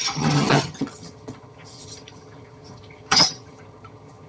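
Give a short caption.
Kitchenware clattering.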